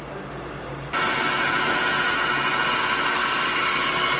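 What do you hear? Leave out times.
ProtoTrak CNC mill spindle driving a twist drill through a metal spring clamp.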